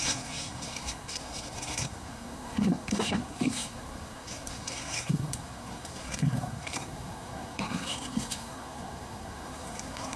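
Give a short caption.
Close, quiet handling sounds as pine needles and small dry chips are put into an open metal kettle.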